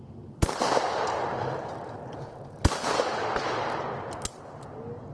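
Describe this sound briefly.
Five shotgun shots, each a sharp crack that trails off in a long echo.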